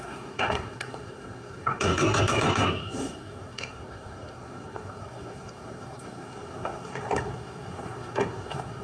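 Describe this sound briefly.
Wooden spoon stirring a pot of keema and potatoes.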